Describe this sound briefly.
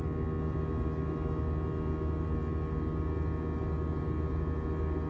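Airbus A320 jet engines and airflow heard from inside the passenger cabin in flight: a loud, steady drone with several steady hum tones.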